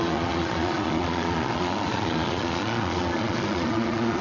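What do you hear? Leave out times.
MotoGP racing motorcycles running past at speed, several engines at once, their notes rising and falling over one another.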